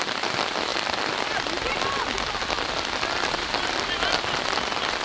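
Steady patter of rain on a surface, with faint distant voices calling now and then.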